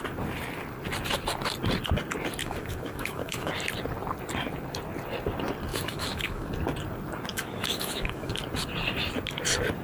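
Close-miked eating sounds: chewing, lip smacking and wet mouth noises from two people eating rice and chicken curry by hand, with scattered short clicks as fingers work food on steel plates.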